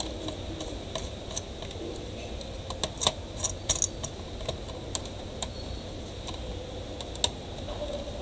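Scattered small clicks and taps of a screwdriver and metal parts as a laptop heatsink is fitted and screwed back onto the motherboard, busiest about three to four seconds in, over a low steady hum.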